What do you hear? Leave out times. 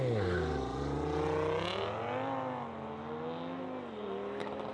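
Two modified cars drag racing.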